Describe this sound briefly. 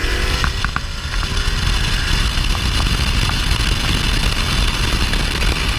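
Car at full throttle heard from inside the cabin during a hard acceleration run.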